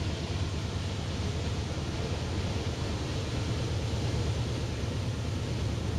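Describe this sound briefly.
Norfolk Southern freight train led by several GE wide-cab diesel locomotives approaching and drawing alongside: a steady, deep diesel engine drone that grows gradually louder as the train nears.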